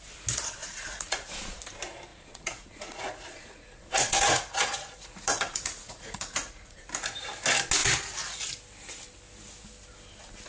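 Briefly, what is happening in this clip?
A fingerboard clicking and clattering against a plastic toy ramp and a wooden tabletop, in irregular bursts of sharp knocks with quieter gaps between.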